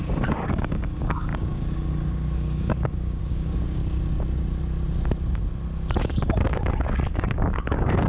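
A vehicle's engine running steadily with a low hum, mixed with scattered small knocks. From about five and a half seconds in it turns into a rougher, noisier rumble.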